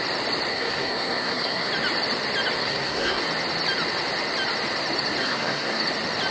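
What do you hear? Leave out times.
Crickets chirping in a steady, continuous high trill over a faint background hiss.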